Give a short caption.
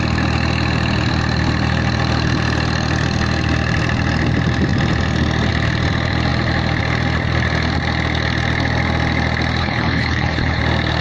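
Massey Ferguson 240 tractor's three-cylinder diesel engine running steadily under load as it pulls a levelling plank through a flooded rice paddy.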